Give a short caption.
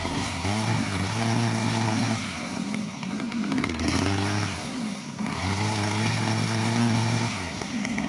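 Husqvarna 545 two-stroke chainsaw, cutting into a pumpkin.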